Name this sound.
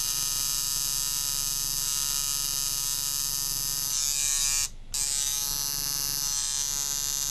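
tattoo machine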